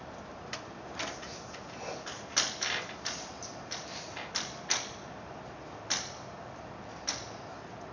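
Chalk writing on a chalkboard: an irregular run of sharp taps and short scratches as strokes are made, the loudest taps about a third of the way in and again just past halfway, over a steady room hiss.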